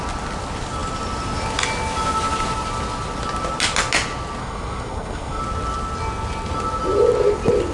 Soundscapes > Nature
Morning Sounds January
The sounds I often wake up to in January. This is a continuous and unedited clip from an unattended setup used to monitor the birds flying over or near my garden. Sounds that can be heard: Wing clap Woodpigeon Feral pigeon (rock dove/rock pigeon) Wind chimes Rain Clippy mic attached to a Zoom H1essential and left overnight.
wood-pigeon, wind-chimes, feral-pigeon, rain, wind, soundscape, woodpigeon, january, pigeon, Zoom-H1e